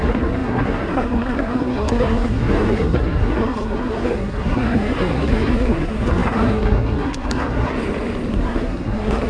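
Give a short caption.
Giant Trance X mountain bike riding a dirt trail: knobby tyres rolling on hardpack with a steady low hum, and the bike clattering over bumps, under constant wind noise on the camera microphone.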